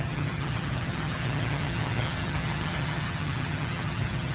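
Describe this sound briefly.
Small waves washing ashore under a steady low motor hum.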